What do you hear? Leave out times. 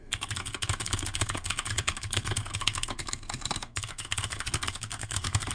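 Fast, continuous typing on a Krux Neo Pro 60% mechanical keyboard with Gateron Blue clicky switches: a dense run of sharp key clicks with a couple of brief pauses.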